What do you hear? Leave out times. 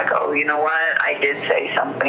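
A person talking over a telephone line, the voice thin and cut off above and below as on a phone call. It begins abruptly a moment in, after a brief silence.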